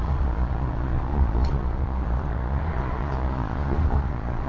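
Steady low rumble of road traffic on the bridge, with a faint click about one and a half seconds in.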